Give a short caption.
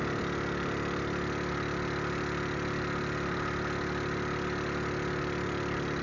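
Small engine of a motorized outrigger boat (bangka) running steadily under way.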